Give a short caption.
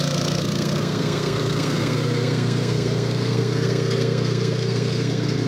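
Remote-controlled two-stage snowblower's engine running steadily as the machine clears snow and throws it from the chute.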